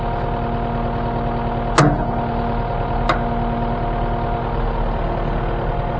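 Diesel engine and hydraulics of a CAT 289D3 compact track loader running steadily under a Gyrotrac 500HF forestry mulcher head. A sharp knock comes about one and a half seconds in, and a fainter one about a second later.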